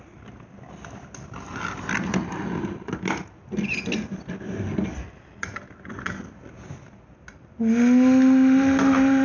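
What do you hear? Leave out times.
Scattered light clicks and taps of small plastic toys being handled and set down on a windowsill.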